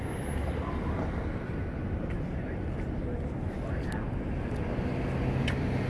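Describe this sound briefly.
City street traffic: cars passing along a wide road over a steady low rumble of road noise.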